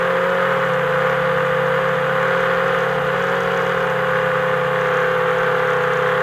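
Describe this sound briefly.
Homebuilt FPV quadcopter's four T-Motor Velox 2306 2400 kv brushless motors whining steadily in flight.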